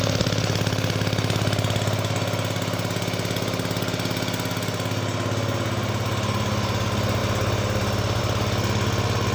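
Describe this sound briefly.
Kisankraft petrol engine running steadily, driving the vacuum pump of a single-bucket milking machine.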